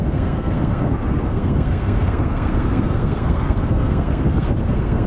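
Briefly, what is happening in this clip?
Steady road noise of a vehicle travelling along a road.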